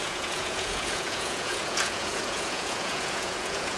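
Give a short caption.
LEGO trains running on plastic LEGO track: a steady whirring rattle from the small train motors, gears and wheels.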